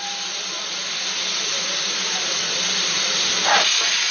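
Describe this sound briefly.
Steam locomotive letting off steam.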